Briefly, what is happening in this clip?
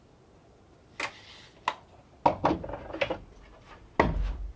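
Irregular knocks and taps of a long spirit level and a tape measure being set down and shifted on a wooden plank countertop. They come in two bunches.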